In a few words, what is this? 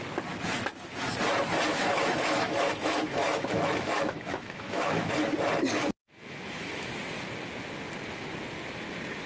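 wood carving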